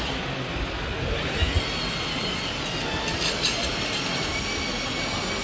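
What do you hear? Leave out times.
Radio-controlled scale model Liebherr 754 crawler dozer driving and pushing soil.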